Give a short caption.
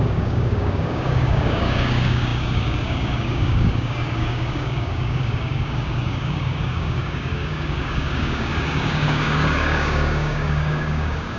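Street traffic: motor vehicles passing one after another over a steady engine hum.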